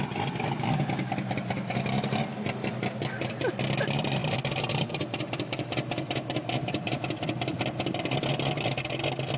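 1951 International pickup's engine with a three-quarter race cam running as the truck moves off slowly, a steady rapid pulsing from the exhaust that grows a little stronger a few seconds in.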